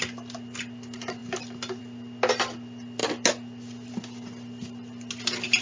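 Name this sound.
containers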